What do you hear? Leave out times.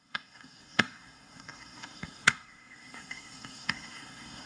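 Pocket-knife can opener cutting a tin can lid in short levering strokes: irregular sharp metal clicks and snaps as the hooked tip punches and tears through the tinplate, with light scraping in between.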